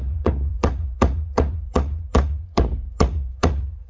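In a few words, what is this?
hammer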